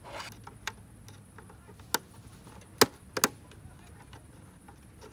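A few sharp clicks, three of them between about two and three and a half seconds in, over faint hiss.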